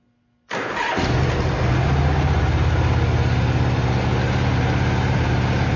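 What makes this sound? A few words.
motorcycle engine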